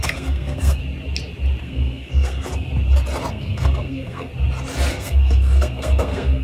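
Metal spoon scraping and clicking against a foam takeaway box while scooping up cake, with a longer scrape about five seconds in, over irregular low muffled bumps.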